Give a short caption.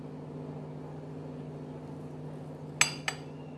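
A metal fork clinks against a porcelain plate as it cuts down through a piece of moist cake.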